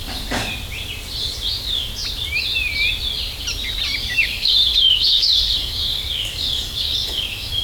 Soundscapes > Nature
birds dawn chorus Tsitsikamma South Africa
Early morning birdsong (around 5:00) at the Keurbos campsite in the Tsitsikamma wilderness in South Africa. I just put this outside my hut and left it unattended - as a result you can hear a lot of curious birds coming close to the recorder to check it out, making for some cool wing-flapping sounds. Recorded with Clippy EM272s on 19 January 2025.